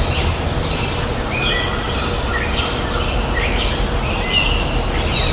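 Birds calling over and over, short high chirps and whistled notes about once a second, over a steady low outdoor rumble.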